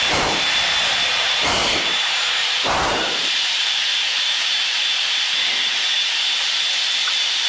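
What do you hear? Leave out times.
Steady jet engine and airflow noise inside the cockpit of a Blue Angels F/A-18 during a hard banking break turn of about 7 G, with a steady high whine above the roar.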